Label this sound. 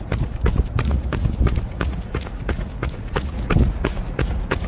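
footsteps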